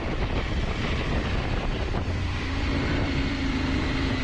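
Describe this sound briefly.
KTM 890 Adventure's parallel-twin engine running under way, its pitch rising and dropping again several times as it pulls through the gears, with wind rushing over the microphone.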